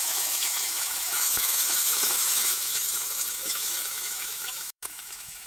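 Chopped onions sizzling in hot oil in a kadai: a steady, dense hiss that slowly eases off, dropping out for an instant near the end and coming back quieter.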